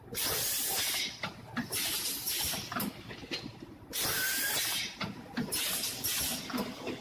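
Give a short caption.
Rotary premade-pouch packing machine running in its cycle.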